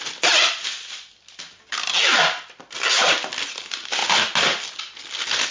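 Protective plastic film being peeled off a clear acrylic door panel in several ripping pulls, with the plastic crinkling.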